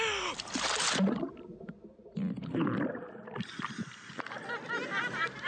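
A person plunges under lake water while holding the camera: a splash about half a second in, then a muffled underwater gurgling for about two and a half seconds, then water splashing and sloshing as he comes back up.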